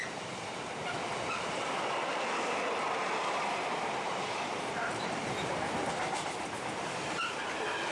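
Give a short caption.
Loaded container flat wagons of a freight train rolling past at speed: continuous wheel-on-rail rumble and clatter, with a few short wheel squeals.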